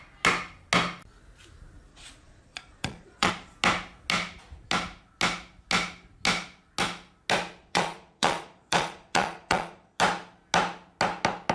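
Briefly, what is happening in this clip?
Hammer driving nails into a glued butt joint between two wooden boards.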